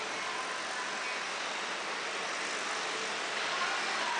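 Steady rumble of a busy railway station: trains and city noise running together, with faint high tones drifting through.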